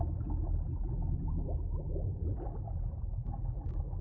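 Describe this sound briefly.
Underwater ambience: a steady low rumble and gurgling of moving sea water.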